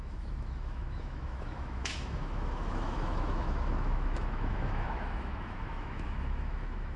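A car passing on the street, its tyre and engine noise swelling to a peak about three and a half seconds in and then fading away, over a steady low rumble. A sharp click about one and a half seconds in.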